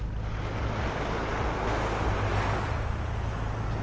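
Wind buffeting the microphone with a steady low rumble, over the wash of small waves on a sandy beach.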